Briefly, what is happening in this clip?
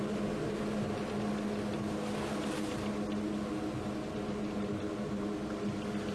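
Dark ambient drone: a steady low hum with a strong held tone and fainter tones above it, under a haze of hiss.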